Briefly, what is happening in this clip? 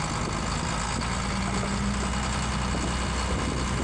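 Volvo A25C articulated dump truck's diesel engine idling.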